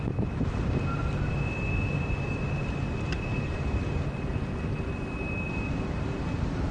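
Wind buffeting the microphone over a steady low rumble, with a thin, steady high-pitched whine in the background that stops near the end.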